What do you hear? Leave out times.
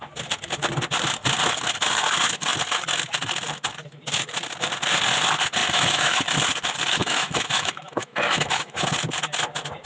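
A spoon beating a thick peanut-butter fudge mixture in a glass bowl.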